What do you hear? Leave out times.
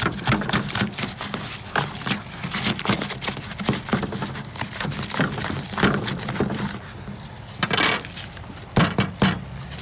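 Bent wire coat hanger scraping and rattling around inside a hollow dried gourd, knocking loose the dry pulp and seeds.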